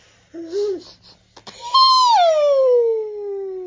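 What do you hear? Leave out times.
A high, squealing voice makes two long calls, each sliding steadily down in pitch, with a short wobbly squeak between them. It is playful noise-making over a shoe held up to the face.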